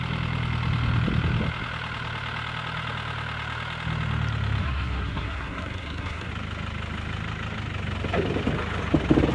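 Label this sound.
4x4 engine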